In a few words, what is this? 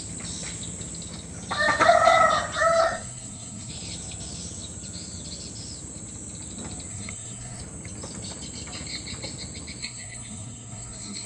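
rooster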